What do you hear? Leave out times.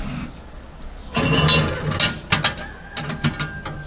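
Metal pan scraping and clanking into the oven of a rusty iron wood-burning stove and the oven door banging shut: a scrape.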